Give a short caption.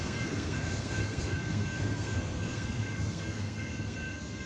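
Double-stack intermodal freight train rolling past close by: a steady heavy rumble of the cars, with the wheels clattering rhythmically over rail joints.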